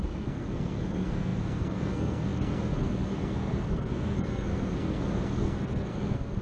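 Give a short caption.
A vehicle engine running steadily at low revs under a dense rushing noise, with no break.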